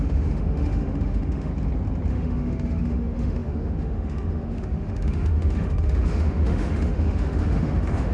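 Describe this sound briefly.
Optare Solo M950 bus heard from inside the saloon while driving: steady engine and road rumble, with the engine note rising and falling as it pulls away and changes gear.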